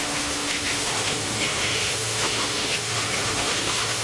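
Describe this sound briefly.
Pressure-washer jet spraying water onto a car's wheels and bodywork: a steady loud hiss of spray.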